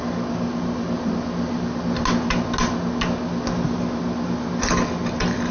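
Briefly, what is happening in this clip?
Scattered sharp metallic clicks and clinks of steel parts as the firing pin assembly is worked out of the back of a Pancor Jackhammer shotgun receiver. There are about ten in all.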